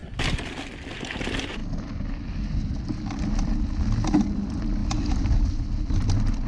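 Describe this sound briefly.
Mountain bike rolling down a rough dirt singletrack: steady tyre noise on dirt, with frequent clicks and rattles from the bike over the rough ground.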